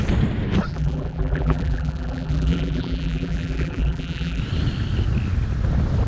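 Wind buffeting the microphone as the rider sails fast across lake ice under a handheld kitewing, a steady heavy rumble.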